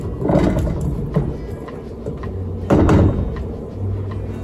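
Silicone spatula stirring chopped onion and garlic in a nonstick frying pan: a few soft scrapes and knocks against the pan, the loudest about three seconds in, over a low steady hum.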